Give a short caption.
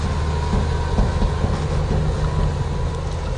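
Case IH tractor's diesel engine running steadily as it pulls a trailer over corn stubble, slowly fading as it moves off.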